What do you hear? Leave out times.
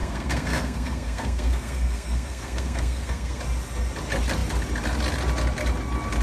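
XR700 single-shaft industrial shredder shredding books: a loud, steady low hum from its drive, with irregular crackling and sharp snaps as the paper is cut.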